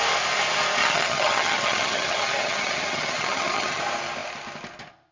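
Cordless reciprocating saw cutting through the truck's metal exhaust pipe just behind the muffler, running loud and steady. Near the end it stops abruptly for about half a second, then starts cutting again.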